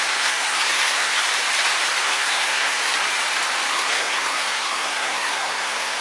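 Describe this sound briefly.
Wind rustling through tree leaves.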